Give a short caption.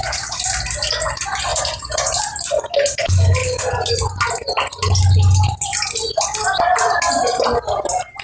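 Chickens clucking and calling, with a rooster crowing, over a steady hiss like running or dripping water.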